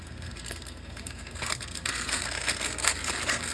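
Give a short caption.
A plastic bag of wooden game pieces crinkling and rustling as it is handled and pressed into a plastic box insert, with a few light clicks and knocks. A steady low hum runs underneath.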